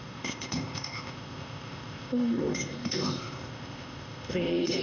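A large spoon clinking against glass and plastic bowls as water is scooped and added spoonful by spoonful: a quick cluster of sharp clinks about half a second in, more around the middle and near the end. Two short hummed voice sounds come in between.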